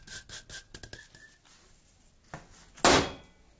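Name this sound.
wire brush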